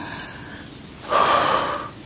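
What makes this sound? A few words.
breathing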